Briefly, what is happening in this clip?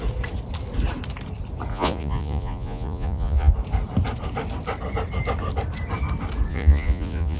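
Puppies and their mother dog panting faintly as they scramble and play, with scattered small clicks and scuffs.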